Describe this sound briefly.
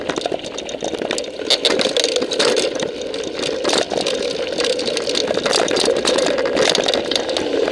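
Mountain bike riding over a rocky dirt trail, heard from a camera mounted on the bike or rider: tyres running on gravel and the bike and camera rattling with many small knocks over the rocks.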